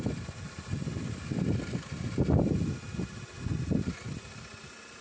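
Power drill running steadily, boring a 25 mm countersink into a timber 4x2, cutting off right at the end; wind buffets the microphone in gusts.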